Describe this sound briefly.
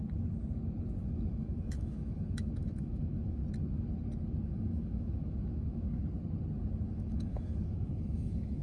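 Steady low rumble of cabin noise inside an Airbus A380 on final approach: engine and airflow noise through the fuselage, even and unchanging, with a few faint ticks.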